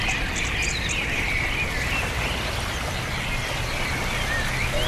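Outdoor nature ambience: many short, warbling bird chirps over a steady hiss, with faint high clicking calls.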